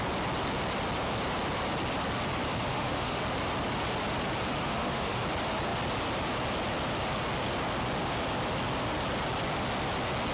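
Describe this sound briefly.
Corn picker working through standing dry corn, its machinery and tractor engine running in a loud, steady mechanical din as it picks ear corn.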